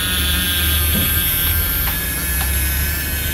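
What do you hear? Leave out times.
Battery-powered BRIO Old Steam Engine toy train's small electric motor whirring steadily with a high gear whine, with a few faint clicks.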